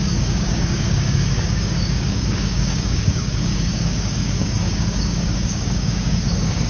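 Steady outdoor background noise: a constant low rumble with a fainter even hiss above it and no distinct event. The monkeys make no audible sound.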